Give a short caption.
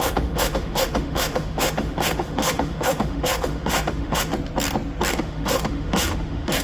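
Hand ratchet fitted with a T25 Torx bit clicking as it drives a door-trim screw home.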